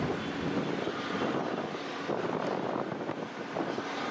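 Airliner jet engines running, a steady noise with faint whining tones through it.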